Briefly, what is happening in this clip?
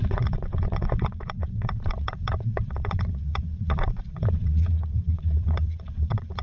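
Vehicle driving fast over a rough, rocky dirt trail, heard from inside the cab: a constant low rumble from the engine and tyres, with many sharp knocks and rattles as it bounces over rocks.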